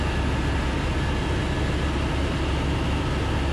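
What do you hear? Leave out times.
Airbus AS350 Écureuil helicopter in flight: the steady drone of its single turboshaft engine and rotor, with a thin, steady high whine over it.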